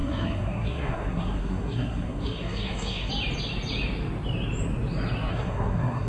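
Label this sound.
songbird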